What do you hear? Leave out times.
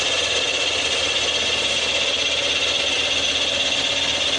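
Rottler F90Y CNC machine's spindle milling the cast-iron firedeck of a CAT 3500 engine block around the water holes: a steady, high-pitched cutting whine and hiss.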